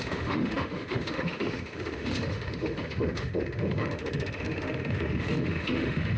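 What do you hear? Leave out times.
Powertrac 439 Plus tractor's diesel engine running steadily as the tractor drives slowly forward, tipping soil out of its raised trailer.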